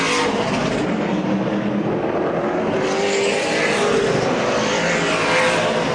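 Late model stock cars' V8 engines running at racing speed on a short oval, a steady drone that swells and fades in pitch as cars go by.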